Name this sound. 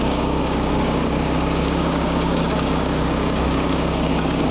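mower engine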